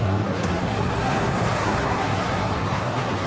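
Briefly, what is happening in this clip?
A car pulling away and driving off down a dirt road: engine running and tyres crunching over dirt.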